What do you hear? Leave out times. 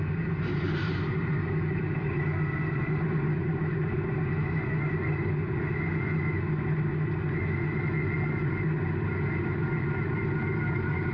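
Race car engine heard from inside the cockpit, running loudly and steadily.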